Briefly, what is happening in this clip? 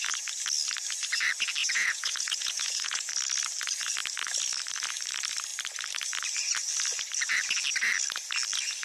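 Swiftlet calling sound, the recorded swiftlet twittering that is played in swiftlet houses to lure the birds in to roost and nest. It is a dense, continuous chatter of rapid chirps and clicks.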